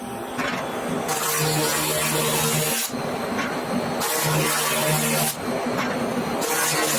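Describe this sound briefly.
A 2000-watt handheld laser rust cleaner firing on a rusty iron gear wheel as it strips the rust: a steady buzzing hum with a hiss over it. It cuts out briefly a few times as the beam is stopped and restarted.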